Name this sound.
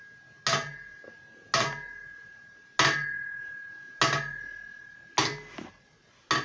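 metal knocking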